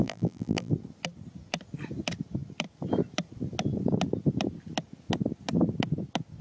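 Back of a hatchet striking the top of a blue PVC pipe again and again, about two to three sharp knocks a second and quickening, driving the pipe down into sandy ground.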